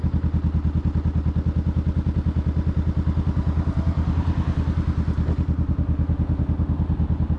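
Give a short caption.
Honda Rebel 500's parallel-twin engine idling steadily through a Two Bros aftermarket exhaust.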